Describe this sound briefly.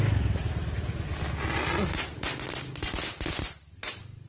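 Two small foil-wrapped firecrackers going off in a rapid series of sharp cracks and pops.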